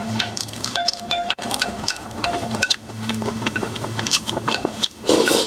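Wooden spoon scraping and clicking against a large porcelain bowl as leftover sauce and bits are gathered, with many short sharp clicks. Near the end comes a louder slurp as the food is sucked off the spoon.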